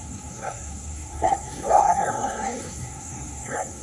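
Pomeranian yipping in short high calls that rise and fall in pitch, with a longer whine falling in pitch about two seconds in, the loudest sound.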